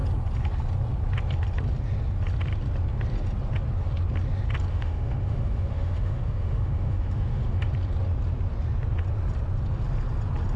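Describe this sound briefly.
Steady wind and road rumble picked up by a microphone on a moving bicycle.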